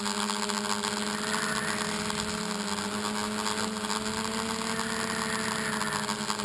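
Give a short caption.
Model aircraft's motor and propeller running steadily, a strong buzzing tone that wavers slightly in pitch as the throttle and airspeed change, picked up by the camera on board, with wind noise over it.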